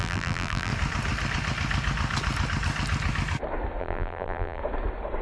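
A small engine running steadily. About two-thirds of the way through, the sound turns duller and loses its top.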